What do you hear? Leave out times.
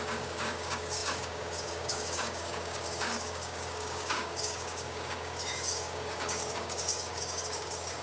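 Steady low engine hum under a run of sharp metal clinks and knocks from a chain-hung truck axle housing being handled.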